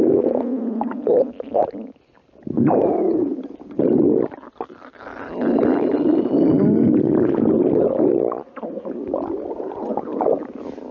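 Loud stomach rumbling and gurgling, coming in a run of growling bursts with brief lulls between, the longest stretch about halfway through.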